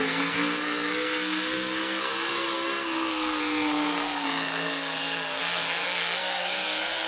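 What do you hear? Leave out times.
Modified 4x4 pulling-truck engines at high revs under full load, dragging a weight-transfer sled.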